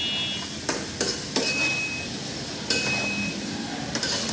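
A metal spatula knocking and scraping against a metal cooking pan, about five sharp knocks, some leaving a short high ring from the pan, over a steady hiss.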